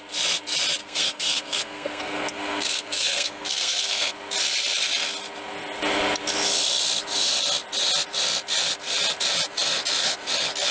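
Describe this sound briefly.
Wood lathe parting tool cutting a groove into a spinning green pear-wood blank to separate lid from body: a rapid, rough scraping with a steady motor hum underneath, the cut easing off briefly now and then.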